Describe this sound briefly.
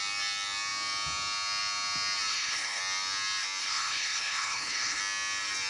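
Electric hair clipper buzzing steadily while cutting a boy's short hair. The hum's pitch dips briefly now and then.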